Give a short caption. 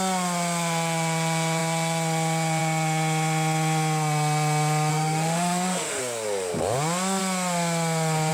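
Two-stroke Husqvarna chainsaw cutting through a log at full throttle on its first run, going through its heat cycles. Its pitch dips and comes back up several times as the throttle is eased between cuts.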